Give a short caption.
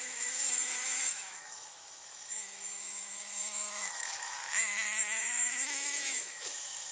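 Radio-controlled truck's motor revving up and down repeatedly, its pitch rising and falling in several runs as it drives.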